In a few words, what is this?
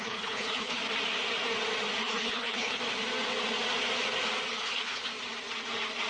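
bee swarm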